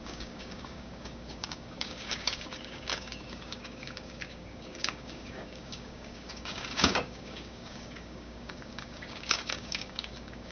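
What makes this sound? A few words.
nori seaweed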